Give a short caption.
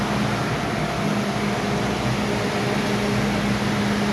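MTR M-Train electric multiple unit slowing into a station: a steady running rumble with a motor whine that falls in pitch as it brakes to a stop.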